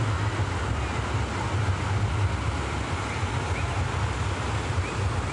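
Rushing water of a rocky river cascade, a steady loud roar of water pouring over rocks with a heavy low rumble underneath.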